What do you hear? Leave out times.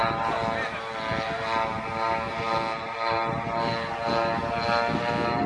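Extreme Flight 85-inch Extra 300 EXP radio-controlled aerobatic plane flying, its motor and propeller running continuously. The pitch holds steady for long stretches and falls and rises again a few times.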